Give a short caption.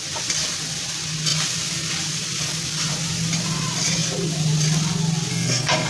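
A spoon stirring and scraping grated fresh coconut in a steel kadhai over a gas flame, with a soft sizzle as the coconut's water cooks off.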